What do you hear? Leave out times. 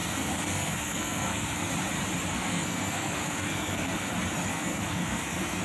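Steady hiss of compressed air from a gravity-feed spray gun laying the first heavy coat of grey metallic car paint, over a steady low rumble.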